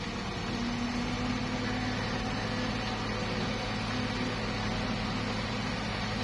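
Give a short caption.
Hitachi hydraulic excavator's diesel engine running steadily while digging, its note rising and falling slightly, with about five short sharp knocks spread through.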